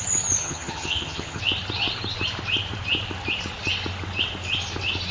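Short chirping calls repeating about two or three times a second over a rapid low ticking pulse, from small animals such as birds, frogs or insects calling. Beneath them is the faint hiss of oil deep-frying.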